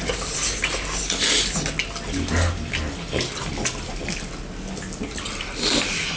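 Wet mouth sounds of people eating with their hands: chewing and lip-smacking, with two louder smacks, one about a second in and one near the end.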